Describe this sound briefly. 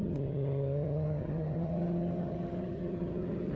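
Suzuki Hayabusa's inline-four engine running at highway speed over steady wind rush. The engine note climbs slowly, eases off.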